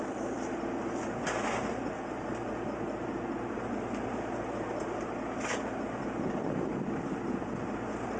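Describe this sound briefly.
Fishing boat's engine running steadily underway, a continuous drone with water and wind noise.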